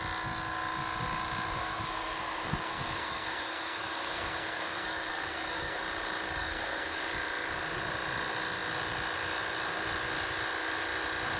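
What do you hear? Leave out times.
Electric pressure washer spraying a fine jet of water onto the aluminium fins of an air conditioner's outdoor condenser coil during cleaning. A steady hiss of spray over the steady whine of the washer's pump motor, starting abruptly.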